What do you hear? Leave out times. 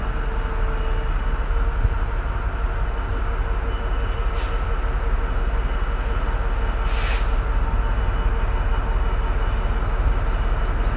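Freightliner Class 66 diesel locomotive, with its two-stroke V12 engine, running as it slowly approaches hauling loaded stone wagons: a steady low rumble with a held tone, growing gradually louder. A few brief sharp clicks sound over it.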